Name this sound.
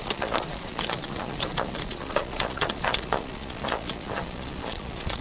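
rain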